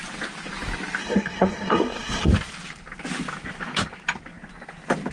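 Scattered light clicks and knocks with faint rustling, the sounds of someone moving about inside a camper and handling the camera.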